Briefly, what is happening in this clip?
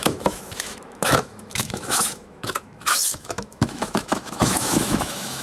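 Cardboard card cases being handled and set down on a table: a string of knocks and bumps.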